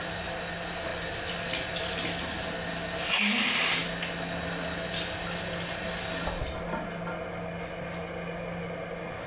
Sound effects > Natural elements and explosions
Toilet flush, DR-40x